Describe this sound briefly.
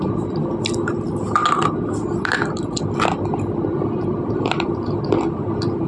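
A hard red slate pencil being bitten and chewed.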